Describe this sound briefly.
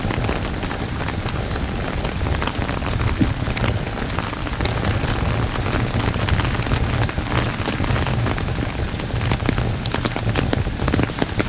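Heavy rain falling on an umbrella: a steady hiss dense with individual drop hits, over a steady low rumble.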